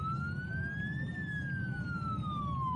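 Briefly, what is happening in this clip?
Emergency vehicle siren in a slow wail.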